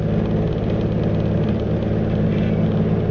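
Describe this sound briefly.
Sea-Doo Fish Pro jet ski engine running steadily at low trolling speed.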